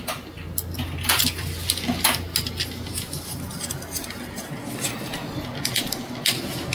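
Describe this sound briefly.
Small plastic and metal parts of a Kaido House Datsun 510 wagon die-cast model car clicking and tapping as hands take it apart and handle its interior tub and wheeled base. The clicks are scattered.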